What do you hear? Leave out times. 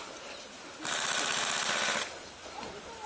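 Airsoft electric guns (AEGs) firing full-auto: a rapid, even rattle of shots in two bursts.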